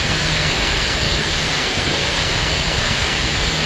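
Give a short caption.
Microsoft Surface Book 2's GPU cooling fan running under gaming load: a steady, even whoosh with a faint low hum underneath.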